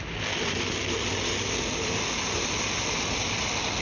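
Clear plastic slushie beads poured in a steady rushing patter from a plastic bag onto slime, starting about half a second in after a brief crinkle of the bag.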